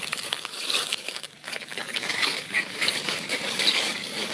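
Dry fallen leaves and twigs rustling and crackling as a hand pushes through leaf litter, with many small irregular clicks and a short pause about one and a half seconds in.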